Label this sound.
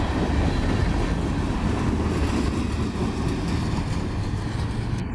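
freight train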